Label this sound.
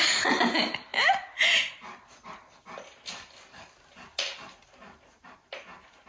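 dog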